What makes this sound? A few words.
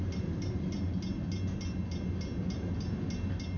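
freight train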